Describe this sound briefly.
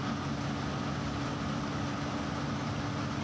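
Bus engine and road noise while the bus drives along steadily, a continuous drone.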